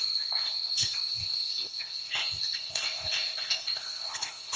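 Eating by hand from a steel plate: scattered clinks and scrapes of fingers and a spoon against the steel, the sharpest at the start and about a second in, with some chewing. A steady high-pitched tone runs underneath.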